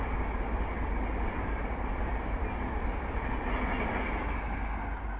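Passenger train passing at speed, a steady rumble and rush of wheel noise that gradually fades as the train draws away.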